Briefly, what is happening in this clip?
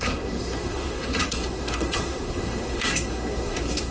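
Irregular small metallic clicks and clinks, with a few louder knocks scattered through, as an electrical outlet and its wires are handled and worked loose from a wall box.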